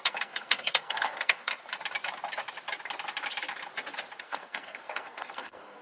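A row of metal prayer wheels being spun by hand, clicking and rattling on their spindles in quick, irregular knocks; it cuts off near the end.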